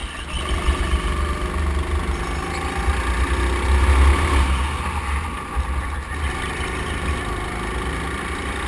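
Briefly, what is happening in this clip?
Go-kart running a lap, recorded on board.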